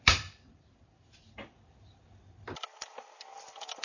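A circuit breaker toggle switched off with one sharp click, followed by a fainter click and small ticks of hands working in the breaker panel.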